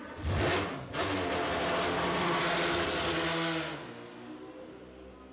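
Le Mans prototype race car leaving its pit box: a short loud burst about half a second in, then the engine revving hard for about three seconds as the car pulls away, fading near the end.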